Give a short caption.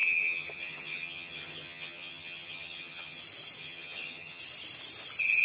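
Night insects chirring in a steady, high, pulsing drone.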